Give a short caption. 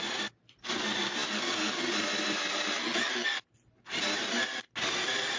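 Cordless drill turning a converted brace auger bit, boring slowly down into a wood block. The drill runs in several long stretches with brief stops between them.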